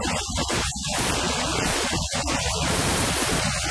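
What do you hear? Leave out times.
Steady, even hiss of static noise with no other distinct sound.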